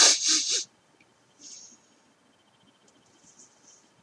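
A person's quick, breathy puffs through the nose, four in a row in the first second, like a short snort or a laugh through the nose. After that it is quiet apart from a couple of faint small noises.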